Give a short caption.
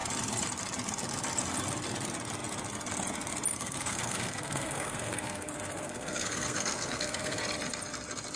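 Steady mechanical clatter of a small machine running, with fine rapid clicking throughout.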